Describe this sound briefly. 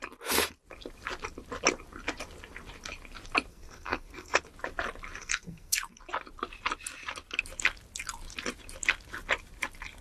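Close-miked mouth sounds of someone eating butter-grilled lobster: dense wet chewing clicks and smacks.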